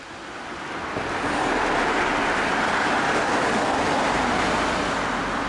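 A road vehicle passing by: a steady rushing noise that swells to a peak a few seconds in and then fades.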